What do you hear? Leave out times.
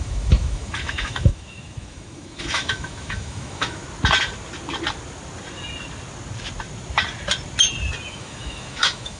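Irregular, scattered light clicks and knocks of a long pole prodding and catching on a metal live trap as the trap door is worked at to let a skunk out.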